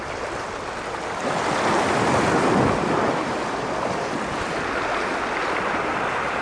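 Sea waves washing against shore rocks, one wash swelling louder about two to three seconds in.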